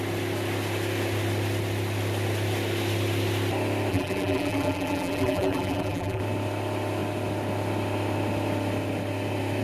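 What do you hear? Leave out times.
Outboard motor running steadily at cruising speed, with water rushing along the hull of the moving boat.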